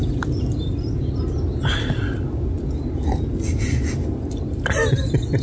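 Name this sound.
sipping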